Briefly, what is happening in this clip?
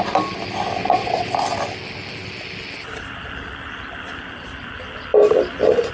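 Light knocks and taps of hollow PVC plastic panels being handled and set against each other and the workbench.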